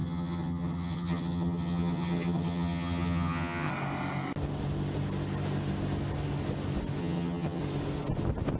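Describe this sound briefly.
A 50 hp outboard motor on a 13 ft aluminium boat running at speed with a steady engine note, under wind buffeting the microphone and water rushing and slapping against the hull.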